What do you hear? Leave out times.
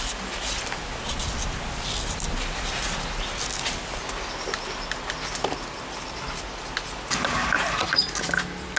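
Vegetables being cut with a crinkle-cut knife on a wooden chopping board.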